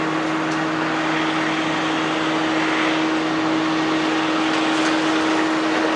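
Steady mechanical hum: a constant low drone over an even wash of background noise, unchanging throughout.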